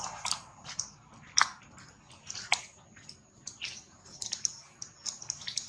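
Baby monkey suckling at its mother's nipple: irregular wet smacking and clicking mouth sounds, a few to several a second.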